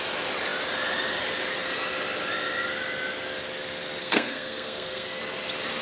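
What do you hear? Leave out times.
Radio-controlled race cars circling a dirt oval, their motors whining high and rising and falling in pitch as they go through the turns, over a steady hum.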